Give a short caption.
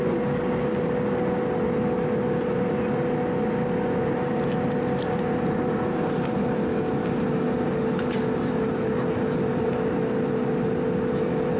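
Cabin noise inside an Airbus A310 airliner in descent: a steady engine drone with a constant low hum and the rush of air, unchanging throughout.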